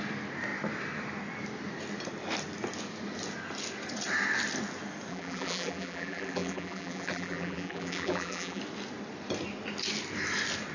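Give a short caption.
Fingers squishing and mixing rice with chicken curry gravy on a plate, making irregular wet squelches and clicks, mixed with mouth sounds of eating.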